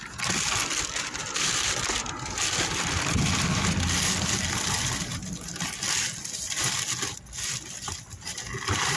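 Plastic bags crinkling and cardboard rustling as gloved hands rummage through bagged vegetables in a bin. A dull thump comes about three seconds in.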